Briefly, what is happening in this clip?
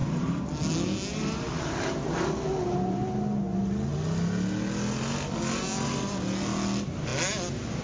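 Off-road truck's engine revving hard as it drives around a dirt course, its pitch rising and falling repeatedly with each burst of throttle.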